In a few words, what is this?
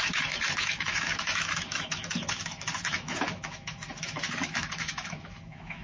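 dog claws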